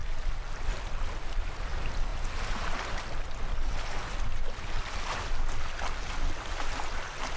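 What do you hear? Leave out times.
Wind buffeting the microphone with a steady low rumble, over the rush of small lake waves lapping at the shore.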